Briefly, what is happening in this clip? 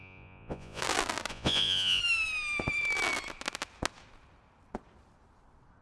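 Stealth Fireworks 'Seismic Shock' barrage firing shot by shot.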